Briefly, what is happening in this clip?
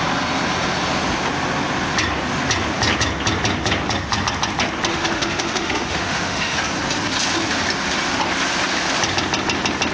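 Giant Cat-powered high-reach demolition excavator running, its diesel engine working steadily as the hydraulic boom moves.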